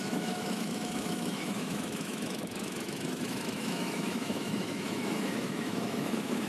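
Motor scooter running steadily at riding speed, heard from the pillion seat, with a constant rush of wind and road noise on the microphone.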